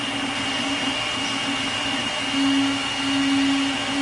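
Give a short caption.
Creality Ender 3 3D printer printing, its stepper motors humming with a wavering tone over the steady sound of its fans; the X and Y stepper motors are fitted with vibration dampers.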